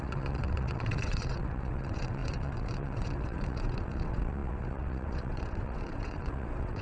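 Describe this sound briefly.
A car driving on a snow-covered road, heard from inside the cabin: steady engine hum and road noise.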